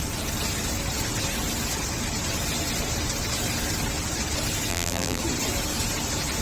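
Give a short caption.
Automatic stir-fry cooking machine running, its stirring arm turning smoked tofu and cured pork in the heated wok with a steady sizzling hiss.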